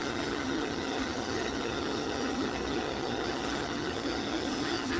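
Amtrak Auto Train's bi-level autorack cars rolling past on the rails: a steady, even noise of steel wheels on track.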